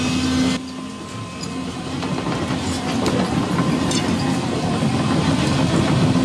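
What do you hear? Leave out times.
Volvo tracked excavator's diesel engine running steadily, with clanking and squeaking from its steel tracks as it travels.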